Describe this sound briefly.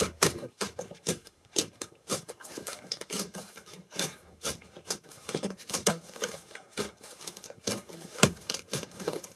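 Slime squeezed and kneaded by hand in a bowl. First a soft, thick slime gives a steady run of quick sticky crackles and small pops.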